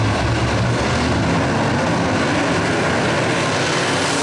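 A pack of dirt-track modified race cars' V8 engines running together as the field goes by, a loud steady blend of many engines.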